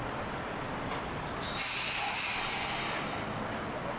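Waggon Union GT8 high-floor tram rolling slowly into a stop with a steady rumble. About two seconds in comes a short, loud hiss of compressed air as it comes to a halt.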